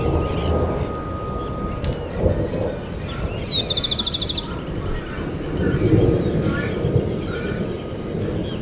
Sound effects > Natural elements and explosions
thunder storm / tomenta de truenos electrica
tormenta electrica de dia en san javier. grabado con roland r26. Recorded with a Roland R26.
tormenta, argentina, storm, tormenta-electrica, thunder, field-recording, truenos, cordoba, nature